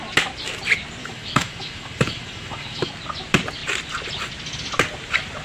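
Machete blade chopping into the fibrous husk of a whole coconut, about eight sharp whacks at uneven intervals, some lighter than others, as the husk is hacked off.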